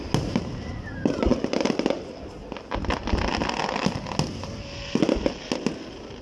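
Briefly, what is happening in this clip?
Aerial fireworks bursting.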